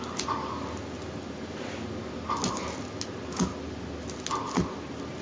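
A few sharp clicks or knocks at uneven intervals over a low steady hum, with short buzzy tones between them.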